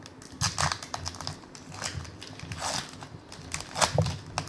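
Foil trading-card pack wrapper crinkling and tearing as it is pulled open by hand, in about five short bursts, the loudest near the end.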